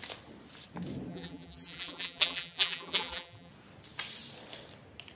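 Plastic felt-tip pens clicking against each other and against the paper as a handful of them is shuffled and stood upright, with irregular light clicks and short rustles.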